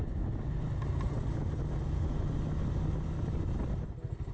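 Motorcycle engine running under way with rushing wind noise while riding. About four seconds in, it drops to a quieter, pulsing note as the bike slows down.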